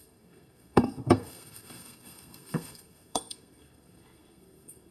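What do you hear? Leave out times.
Tall glass pitcher of watermelon lemonade set down on a table.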